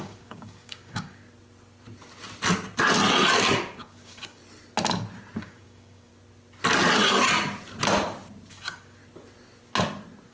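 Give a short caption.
Hand tools working along a groove in a wooden rail.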